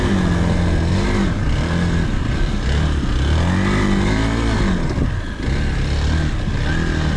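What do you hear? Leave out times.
Single-cylinder Hero Xpulse 200 motorcycle engine revving up and easing off again and again as it is ridden through sand, its pitch rising and falling with the throttle.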